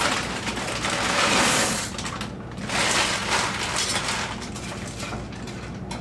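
Plastic bag of dry egg noodles crinkling and rustling in two long bursts as it is opened and tipped into a pot of boiling water, followed by softer clicks of a utensil stirring in the pot.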